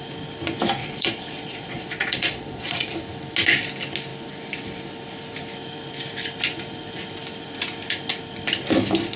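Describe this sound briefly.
Small irregular clicks and taps of plastic and metal as the parts of a disassembled Panasonic Toughbook CF-P1 PDA are handled.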